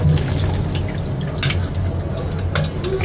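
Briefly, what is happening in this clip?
A fork clinks against a steel pot and a metal colander in a stainless-steel sink.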